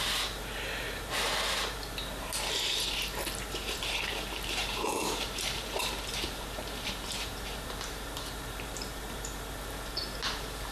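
A person eating soft rice noodles from a paper pot: quiet breaths, chewing and slurping, with light clicks of metal cutlery against the pot. The loudest sound is a short slurp about four and a half seconds in.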